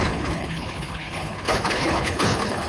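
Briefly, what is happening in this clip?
Natural-gas automated side-loader garbage truck working its lifting arm through several cart dumps: the engine revs up in rising sweeps to drive the hydraulics, with repeated sharp bangs and clanks as carts are gripped, tipped into the hopper and set back down, and air hisses.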